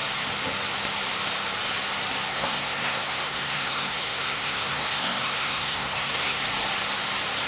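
Steady hiss with a low hum from a gas hob as fish fillets fry in a pan, with a few faint crackles about a second and a half to two seconds in.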